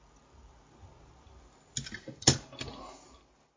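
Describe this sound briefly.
Plastic parts of a Multimac toy crane clicking and knocking together as a yellow shovel attachment is handled and hooked onto the crane's hook.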